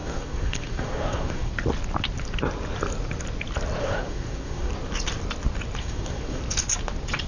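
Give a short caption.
Eating rice and curry by hand: fingers mixing rice on a plate and wet chewing and mouth sounds, with small clicks and smacks throughout.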